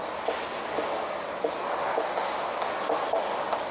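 Marker pen writing on a whiteboard: faint, short squeaks and taps at irregular intervals as the strokes of the letters are drawn.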